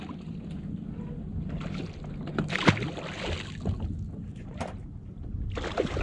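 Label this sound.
fish splashing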